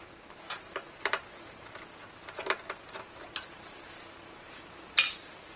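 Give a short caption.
Irregular small clicks and ticks of a small screwdriver working on the screws of a pager system's plastic and metal base unit, with knocks as the case is handled.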